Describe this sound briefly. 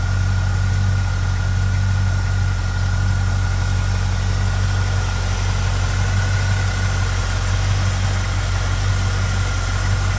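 Chevrolet 350 small-block V8 idling steadily, with a thin steady whine above the engine note.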